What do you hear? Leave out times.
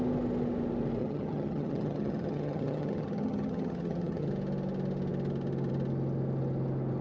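Dodge Charger SRT Hellcat's supercharged 6.2-litre HEMI V8, heard from inside the cabin, running steadily at highway speed.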